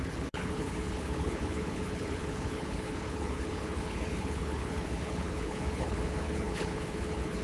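Stone bead milling machinery running: a steady mechanical hum and hiss with a faint constant whine. The sound cuts out for an instant just under half a second in.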